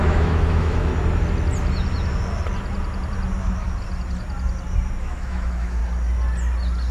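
Outdoor ambience after rain: a few short bird chirps and a fast, pulsing insect trill over a steady low rumble, with a louder noise dying away in the first second or two.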